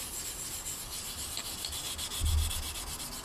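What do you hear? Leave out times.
Polishing stick rubbed back and forth over a clear plastic model canopy, a steady fine scrubbing. This is the gritty side of the stick with fine scratch-remover polish, taking out the bigger scratches left after the canopy's centre seam was sanded out.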